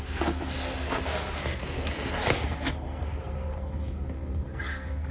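A horse standing on concrete while a hoof is held up: a few light knocks and scuffs from hooves and boots, over a low steady hum.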